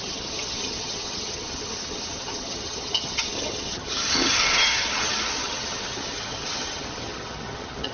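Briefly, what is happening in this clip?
Shrimp sizzling as they sear in a hot aluminium sauté pan over a gas burner, with a few light clicks of metal tongs against the pan.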